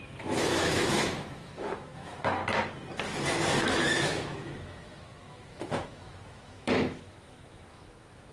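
Hand tools, screwdrivers and a pair of pliers, being put down on a wooden tabletop: handling rustles and four sharp knocks, the loudest about seven seconds in.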